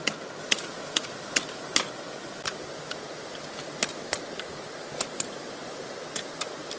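Machete blade striking and cutting thin branches: a run of short, sharp knocks, about two a second at first, then sparser, over a steady background hiss.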